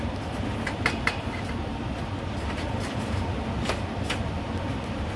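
Steady low machinery rumble of HVAC plant, with a handful of short sharp clicks as the filters are handled.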